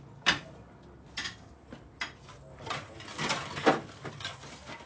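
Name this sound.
drink cans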